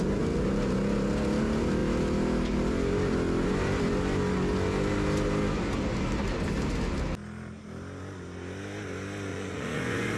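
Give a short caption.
Off-road buggy engine revving hard, its pitch rising and falling again and again, over a heavy low rumble heard inside the cabin on rough ground.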